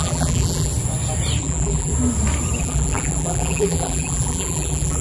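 Outdoor rural ambience: a steady high-pitched insect drone over a low rumble of wind or handling noise, with a few faint distant sounds. The sound cuts out for a moment near the end.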